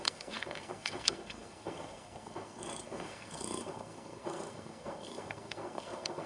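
Domestic cat purring close to the microphone. A sharp click comes about a second in, and there are brief hissy rustles around three seconds in.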